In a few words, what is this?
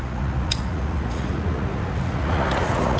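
vehicle engine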